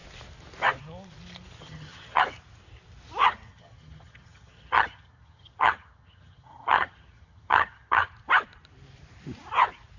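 Pomeranian puppy giving about ten short, sharp barks at irregular intervals, with three in quick succession near the end.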